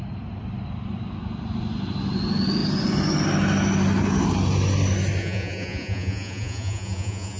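Pickup truck driving past over the grade crossing. Its engine and tyres build to a peak about halfway through, then fade away.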